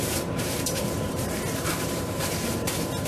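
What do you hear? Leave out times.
Plastic wrap crinkling and rustling as hands press and smooth a disc of pie dough wrapped in it, with a few sharper crackles, over a faint steady high hum.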